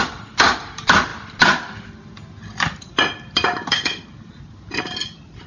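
A piece of firewood used as a baton strikes plastic felling wedges, driving them into a knotty red oak log to split it. Four hard knocks come about two a second, then a run of lighter, more spaced knocks from about three seconds in.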